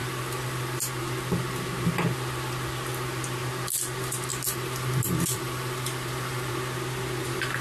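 Scissors snipping a plastic battery blister pack, then scattered clicks and crackles of the plastic as the batteries are worked free and handled. A steady low hum runs underneath.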